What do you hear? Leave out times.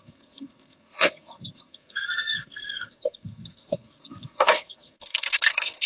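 Wooden parts of a shop-made push block being handled and knocked against a wooden bench vise: a few sharp knocks.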